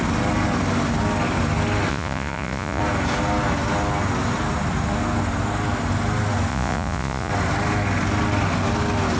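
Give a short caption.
Several Indian fantail pigeons cooing over and over, their rising-and-falling calls overlapping one another, over a steady low hum.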